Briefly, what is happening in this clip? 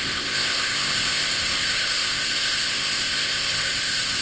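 Small propeller aircraft taxiing, heard from beside its main landing gear.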